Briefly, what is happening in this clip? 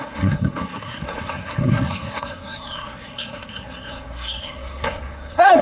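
Small birds chirping.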